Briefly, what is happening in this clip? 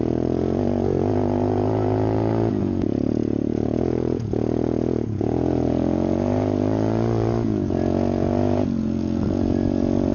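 SSR 125cc pit bike's small single-cylinder engine revving up and down as it is ridden hard over dirt and up a steep dirt hill.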